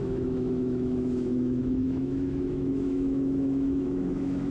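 Sea-Doo jet ski engine held at steady high revs while planing along a shallow channel, with water rushing under the hull. The pitch dips slightly just after the start, then holds steady.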